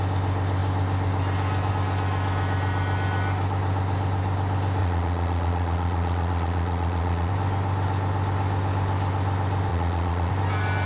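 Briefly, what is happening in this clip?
Antique fire trucks' engines idling, a steady low drone.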